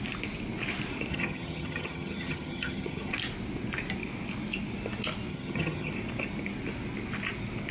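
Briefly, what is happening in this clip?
Close-miked chewing of sushi rolls: many short, wet mouth clicks and smacks scattered throughout, over a faint steady hum.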